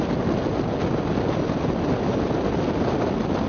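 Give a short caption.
A jet boat under way, its engine running steadily, with wind buffeting the microphone; the noise stays even throughout.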